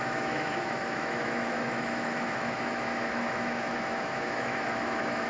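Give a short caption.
Daikin wall-mounted split air conditioner's indoor unit starting up, a steady hum with a faint airy hiss.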